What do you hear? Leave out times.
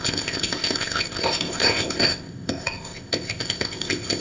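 Metal spoon stirring a soy-sauce marinade in a ceramic bowl, clinking against the bowl's sides, to dissolve the sugar and salt.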